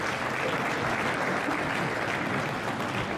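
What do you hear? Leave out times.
Audience applauding.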